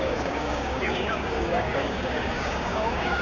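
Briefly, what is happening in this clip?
Ballpark crowd chatter: many spectators talking at once, their voices overlapping into a steady babble.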